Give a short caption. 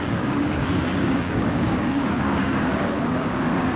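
Several motocross dirt bikes racing, their engines revving up and down continuously as they work around the track.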